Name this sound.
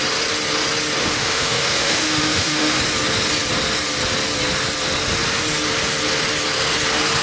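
angle grinder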